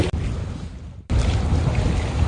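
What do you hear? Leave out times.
Wind buffeting the microphone aboard a sailboat under sail, a gusty low rumble with water washing past the hull.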